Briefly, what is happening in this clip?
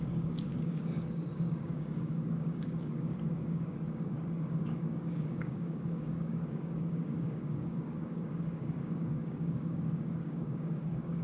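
Steady low room hum.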